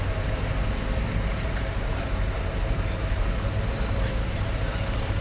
Jupiterkade, Binckhorst, Den Haag - work by canal
drones from digging machines on opposite bank, voices, singing, birds. Soundfield Mic (Blumlein decode from Bformat) Binckhorst Mapping Project
Jupiterkade, Laak, The Netherlands, 28 February